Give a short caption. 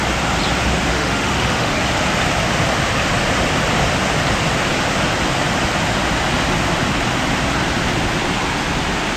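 Steady rushing of the Düden River as its water runs over small cascades and rapids.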